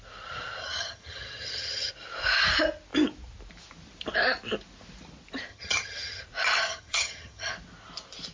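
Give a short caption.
A woman breathing hard after eating a Dragon's Breath superhot chilli. Her mouth is burning and her nose is running.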